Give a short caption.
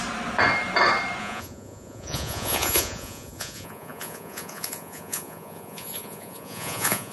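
Making a cup of tea.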